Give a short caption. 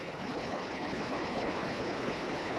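Flash-flood torrent rushing down a street: a steady roar of fast-moving floodwater.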